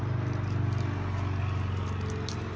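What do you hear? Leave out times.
A steady low mechanical hum, like a nearby engine or motor running.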